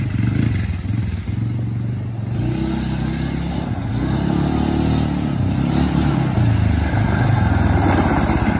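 Suzuki KingQuad ATV engine running as it is ridden along the road, its note rising and falling with the throttle. It grows fainter in the middle as the quad rides off and louder near the end as it comes back toward the camera.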